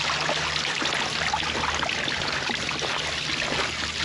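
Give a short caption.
Cold mountain water running and trickling through a children's water play area, with small splashes.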